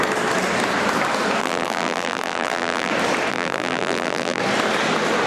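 Audience applauding, many hands clapping at an even level.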